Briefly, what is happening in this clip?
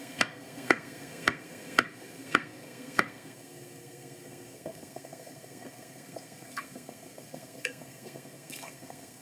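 Kitchen prep sounds.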